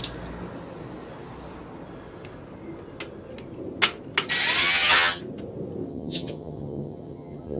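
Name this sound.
cordless drill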